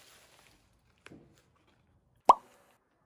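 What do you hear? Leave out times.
Plastic shopping bag and food wrappers crinkling in bursts as packaged convenience-store food is handled and set down on a table.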